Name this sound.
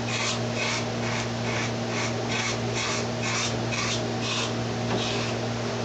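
safety razor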